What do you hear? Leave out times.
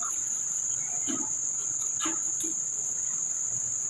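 Crickets chirring in a steady high band, with scattered soft clicks and smacks of chewing and of fingers picking food off a banana leaf.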